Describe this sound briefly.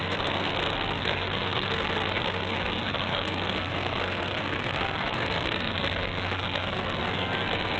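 Steady cabin noise of a turbine DHC-3 Otter floatplane in flight: the turboprop engine and propeller run at constant power, giving a strong low hum under a dense rushing noise.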